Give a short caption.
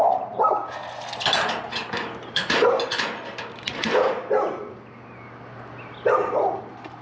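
A dog barking over and over in short barks that come in clusters, with a steady low hum underneath.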